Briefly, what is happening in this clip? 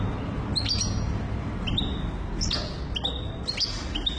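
European goldfinch calling in its cage.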